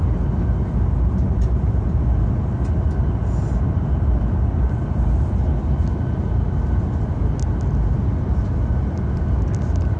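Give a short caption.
Steady running noise of a Hokkaido Shinkansen bullet train at speed, heard from inside the passenger cabin.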